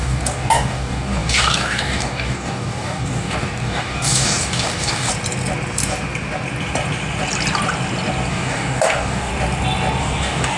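Water poured from a glass tumbler into a pressure cooker pot of rice and coconut milk, splashing and dripping in a few separate pours, with a couple of sharp clicks.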